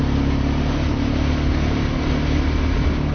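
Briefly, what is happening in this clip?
ATV engine running steadily while riding along, its pitch shifting a little with speed, over steady road noise.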